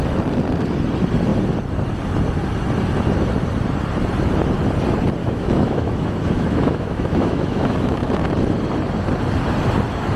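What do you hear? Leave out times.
Wind buffeting the microphone while riding, a steady low rushing noise with no breaks, mixed with the noise of the moving ride.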